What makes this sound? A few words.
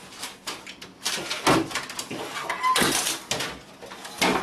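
printer handling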